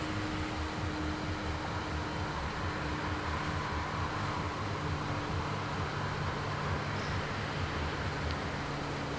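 Steady low engine hum and road noise at a closed level crossing, with a deeper drone growing stronger about halfway through as a diesel railcar draws near.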